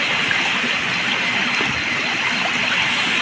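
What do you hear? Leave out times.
Shallow stream running steadily over flat rock ledges: an even rushing of water with no pauses.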